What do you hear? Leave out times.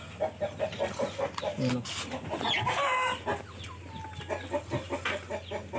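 Chickens clucking in quick repeated runs.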